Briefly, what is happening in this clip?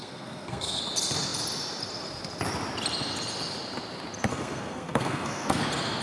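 Basketball players running a drill: sneakers squeaking repeatedly on the court floor.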